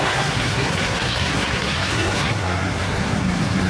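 Light rain pattering with a crackle of small drops. About halfway through it gives way abruptly to a duller steady hiss with a low hum underneath.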